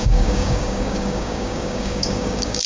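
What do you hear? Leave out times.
Vinyl record packaging being handled.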